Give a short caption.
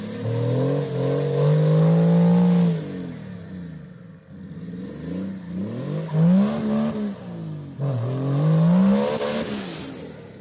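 Off-road 4x4 engines revving hard in mud, the pitch climbing and dropping again and again as the drivers work the throttle.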